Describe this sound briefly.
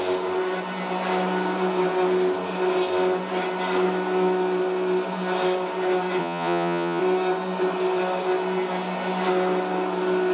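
Router motors of a gunstock copy-carving machine running steadily at high speed as the cutters carve walnut rifle-stock blanks, a constant whine over the noise of cutting.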